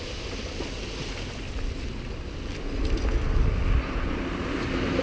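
Wind buffeting a GoPro's microphone: a steady rushing noise with low rumbling gusts that grow stronger about two and a half seconds in.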